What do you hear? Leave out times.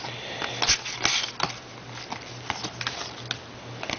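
A trading-card pack wrapper being torn open and crinkled.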